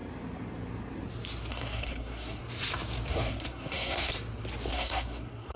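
Paper pages of a paperback booklet rustling as they are handled and turned, in a run of short, crisp crinkles starting about one and a half seconds in.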